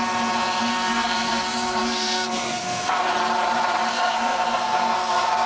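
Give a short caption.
A 5-axis CNC router's spindle running under load as its cutter mills a laminated wood block: a steady whine of several tones over the hiss of cutting.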